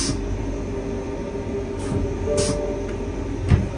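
Double-deck regional train running, heard as a steady low rumble inside the carriage, with several short, sharp hisses spread through it.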